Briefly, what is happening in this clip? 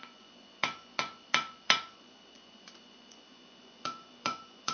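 Hand hammer striking a hot steel bar on an anvil to taper it, each blow sharp with a short metallic ring.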